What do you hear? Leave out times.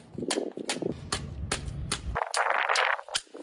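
Farrier's driving hammer striking horseshoe nails into a steel shoe on a horse's hoof.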